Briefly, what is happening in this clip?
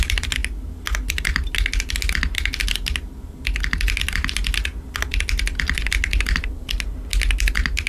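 Fast, continuous typing on a custom Fjell mechanical keyboard with Holy Panda tactile switches lubed with 3203, a full brass plate, shelf-liner foam and GMK Space Cadet keycaps. The keystrokes come in quick runs with short pauses between them.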